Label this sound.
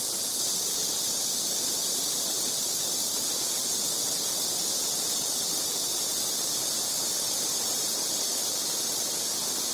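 cicadas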